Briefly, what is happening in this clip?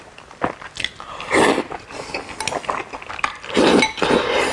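A person eating close to the microphone: several loud slurps of noodles and broth, between wet chewing and biting, with chopsticks clicking against a bowl.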